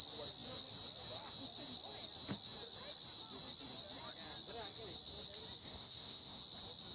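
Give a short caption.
Steady, high-pitched insect chorus with a fast, even pulsing texture.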